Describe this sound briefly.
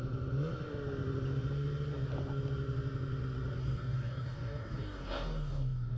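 Snowmobile engine running under throttle in deep snow.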